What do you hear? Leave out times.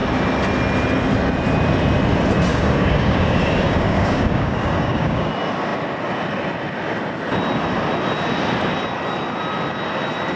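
Jet airliner engines at low taxi power, heard up close as a steady loud rush.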